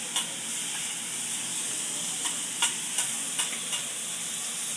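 Food sizzling on a hibachi griddle while metal spatulas scrape and clack against the hot steel plate. The sizzle is steady, with a few sharp clacks, most of them in the middle.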